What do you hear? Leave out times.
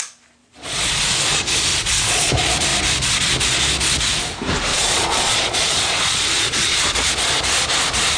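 A drill with a Forstner bit boring a finger hole in cherry wood.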